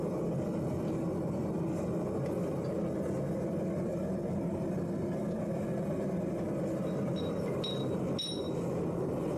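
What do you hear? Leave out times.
Gas burner of a crucible melting furnace running with a loud, steady rushing noise.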